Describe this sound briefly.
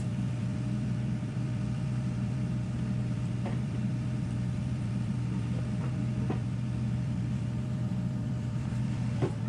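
An engine runs steadily nearby.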